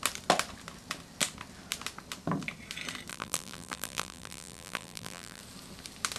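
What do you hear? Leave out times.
Open wood fire crackling, with many scattered sharp pops and snaps.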